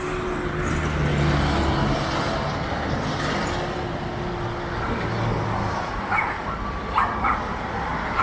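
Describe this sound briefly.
A vehicle engine and road traffic rumble steadily.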